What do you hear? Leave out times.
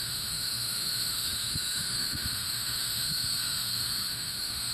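Steady hiss of gas rushing through a filler line into an upper-air weather balloon as it is inflated.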